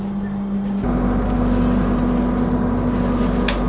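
Steady hum inside a train carriage, with a low steady tone under it, stepping up slightly in pitch and level about a second in. A single sharp click near the end as a backpack is handled on the overhead luggage rack.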